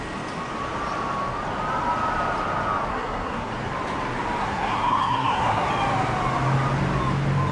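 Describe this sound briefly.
City street ambience: a steady rumble of traffic with distant sirens wailing up and down, at times two crossing each other.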